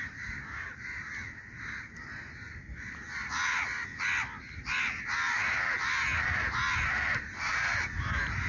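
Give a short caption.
A flock of crows cawing, many calls overlapping in a continuous chorus.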